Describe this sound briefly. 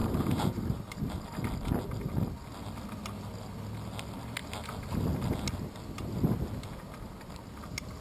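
Wind buffeting a handlebar-mounted GoPro Hero 2 on a moving bicycle, a dense rushing noise that surges and eases, with road rumble and small rattles through the mount.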